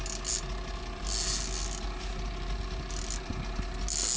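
A fishing boat's engine idling steadily with a low rumble, crossed by a few short bursts of hiss.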